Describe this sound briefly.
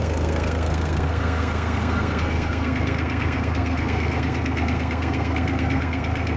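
Skid steer loader's engine running steadily while it drives a hydraulic post hole auger.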